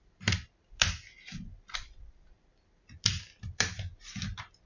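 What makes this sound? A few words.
phone parts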